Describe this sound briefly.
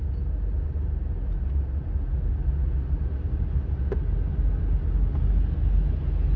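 Car cabin hum of a Ford Focus with its engine running and the air-conditioning blower on: a steady low rumble with a hiss that grows slightly louder.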